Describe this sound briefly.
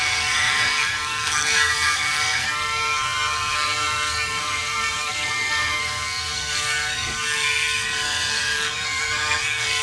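Braun Series 7 360 Flex electric foil shaver running steadily against the skin, cutting stubble along the jaw and neck. A steady motor hum carries a high rasp that swells and fades as the head moves.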